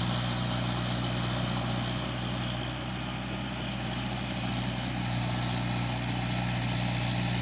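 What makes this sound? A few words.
engine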